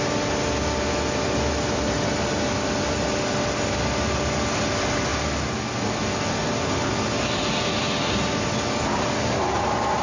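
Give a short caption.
Haas VF-7/40 vertical machining center running, with steady machine whines that change pitch a few times.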